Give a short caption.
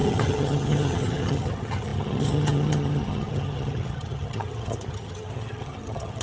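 A wrecked sedan being tipped over onto its side.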